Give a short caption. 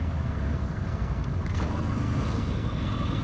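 Can-Am Outlander ATV engine running as the quad rides over sand, its revs rising and falling.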